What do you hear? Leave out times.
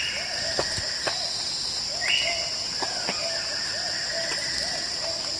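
Forest insects droning steadily at a high pitch, with birds calling over them.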